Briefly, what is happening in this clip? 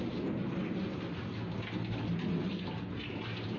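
Water from a hand-held shower nozzle spraying onto a wet dog and the stainless-steel grooming tub, a steady hiss and patter.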